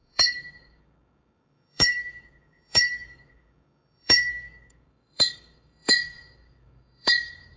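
Glass struck seven times at uneven intervals, each a sharp clink that rings briefly at the same clear pitch.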